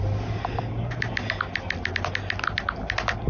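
Smartphone keypad clicks as digits are tapped in, a quick run of about a dozen and a half taps that starts about half a second in and lasts some two seconds.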